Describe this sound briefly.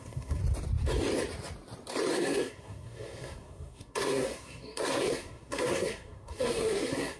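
Snow being dug and scraped.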